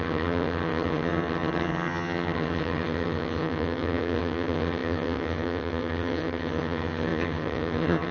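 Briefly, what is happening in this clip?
Steady wind and road noise on a bicycle-mounted camera's microphone as a road bike rolls along asphalt, with a steady hum underneath and a few brief swells.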